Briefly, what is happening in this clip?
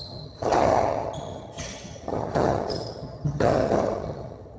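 Squash rally.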